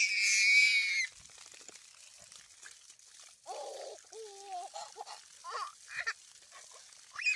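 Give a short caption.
A baby shrieking with laughter in several loud, high-pitched, wavering bursts, over the faint steady hiss of water spraying from a garden hose.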